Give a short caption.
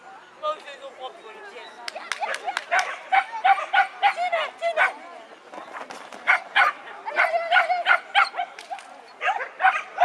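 A dog barking.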